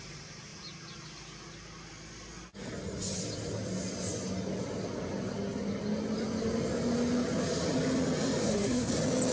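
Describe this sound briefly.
A low, steady engine-like rumble.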